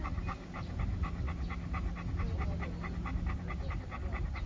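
Golden retriever panting rapidly with its mouth open, an even rhythm of several quick breaths a second.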